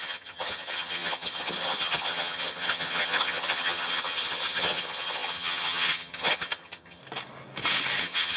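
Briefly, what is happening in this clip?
Plastic packaging of a diamond painting kit crinkling and rustling as it is handled.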